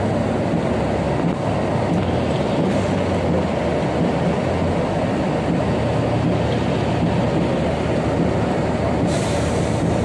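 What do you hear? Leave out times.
Steady engine hum and road rumble heard from inside an airport apron bus driving across the tarmac.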